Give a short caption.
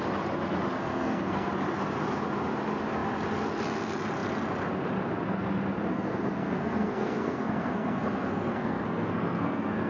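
Several stock race cars running laps of a short paved oval, a continuous loud engine drone from the pack.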